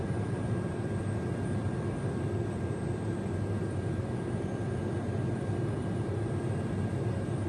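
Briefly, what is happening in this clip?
Aircraft engine noise: a steady loud drone of formation flight that swells as a Swiss F/A-18 Hornet jet passes.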